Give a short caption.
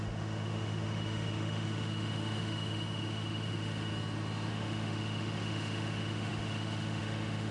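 Slag Taurus slag pot carrier's engine running steadily under load as its arm holds the tilted slag pot, with a steady high whine over the engine hum.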